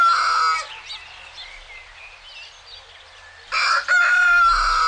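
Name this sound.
rooster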